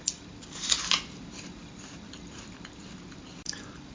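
A bite into a crisp Grapple apple: a sharp crunch about a second in, then quiet chewing with a few small clicks and one more sharp click near the end.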